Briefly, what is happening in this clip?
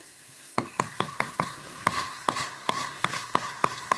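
Cleaver blade striking through a hard-rinded Feroniella lucida fruit into a wooden chopping block.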